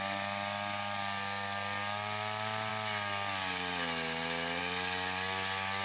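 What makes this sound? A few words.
ice auger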